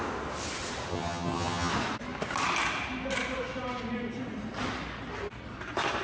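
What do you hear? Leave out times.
Hockey goalie's skates and pads scraping across the ice as he moves around the crease.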